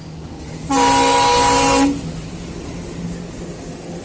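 Diesel locomotive's air horn sounding one loud blast of about a second, several notes at once, over the rumble of a train passing close alongside.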